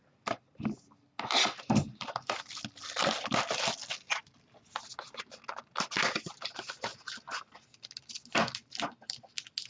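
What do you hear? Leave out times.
Trading-card pack being torn open and its wrapper crinkled, with cards handled, in several bursts of rustling separated by quiet gaps.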